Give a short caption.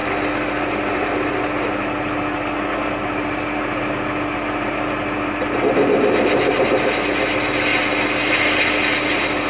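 Myford ML7R lathe running steadily with a hum while its tool faces down the centre boss of a gunmetal flywheel, the scraping cut coming and going.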